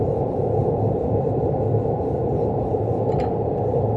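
Hand wire brush scrubbing back and forth across a fresh fillet weld bead between stainless and carbon steel plate, a steady, muffled scratching, with a faint click about three seconds in.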